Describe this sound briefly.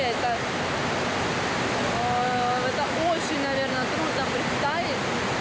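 Water cascading down the walls of the 9/11 Memorial reflecting pool, a steady rush of falling water.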